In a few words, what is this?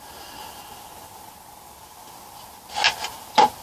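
sigh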